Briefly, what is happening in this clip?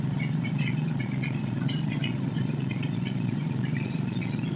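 Steady low hum of an idling engine.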